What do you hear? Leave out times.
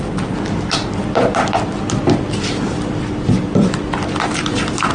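Silicone spatula stirring and folding a thick, creamy butter-and-sugar batter in a bowl: soft squishing with irregular light clicks and taps of the spatula against the bowl's side.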